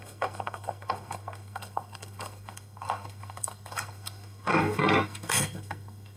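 Screwdriver working at the plastic end of a fluorescent under-cabinet light fitting, making scattered small clicks and ticks. About five seconds in come three louder scrapes or rattles in quick succession.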